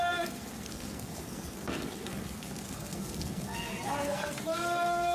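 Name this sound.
shouting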